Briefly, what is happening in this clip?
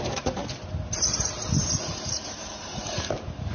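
Hand-held pre-insulated duct panel cutter drawn through a foil-faced insulation panel: two long, hissing scrapes of the blade slicing foil and foam.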